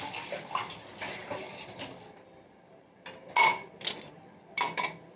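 Steel kitchen utensils and dishes clattering while being washed up at the sink: a soft hiss for about two seconds, then a run of sharp metallic clinks, about six, in the second half.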